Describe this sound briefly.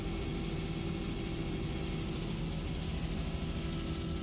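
Helicopter engine and rotors running in steady flight, heard from inside the cabin as a loud, even drone with a constant low hum.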